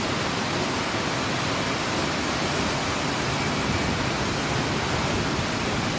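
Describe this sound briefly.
Steady rushing roar of a Boeing 787 jet airliner climbing out after takeoff, blended with the hiss of rain.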